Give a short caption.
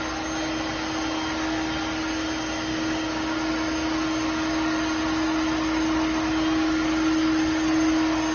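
iLife B5 Max robot vacuum running.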